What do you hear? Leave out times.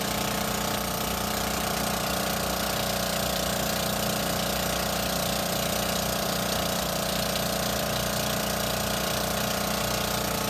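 Outrigger boat's engine running steadily under way, with water and spray rushing along the hull.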